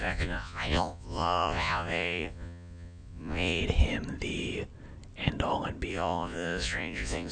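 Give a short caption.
A man whispering close to the microphone, in three stretches with short pauses between them.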